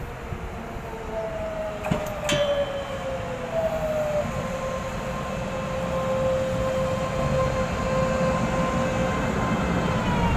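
EMU500 electric multiple unit pulling into the platform, its traction inverter and motors whining in steady tones that step in pitch and then fall near the end as the train slows. Two sharp clicks come about two seconds in, and the running noise grows louder as the train draws alongside.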